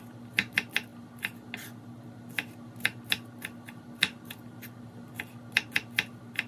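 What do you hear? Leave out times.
Kitchen knife chopping small onions on a wooden cutting board.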